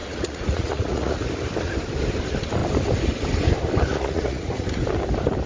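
Wind buffeting the microphone aboard a fishing boat at sea: a steady, gusty rumble with the wash of sea water around the hull.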